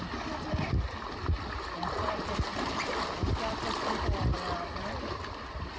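Shallow river water running over rocks, with splashing from people wading through it and towing an inflatable tube. A few short dull thumps come through the steady water sound.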